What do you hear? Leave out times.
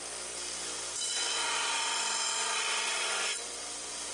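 Belt grinder running with a steel knife blade pressed against the belt, grinding the forged blade to shape. The grinding noise is continuous but shifts in strength a few times as the blade is worked against the belt.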